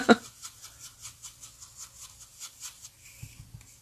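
A blending brush rubbing ink onto cardstock petals with faint, quick, regular brushing strokes, about four a second. The strokes fade out in the last second.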